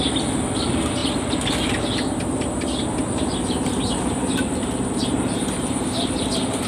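Scattered faint chirps of small birds, short and irregular, over a steady high insect drone.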